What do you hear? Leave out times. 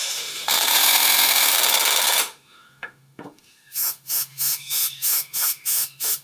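Aerosol lacquer spray can hissing.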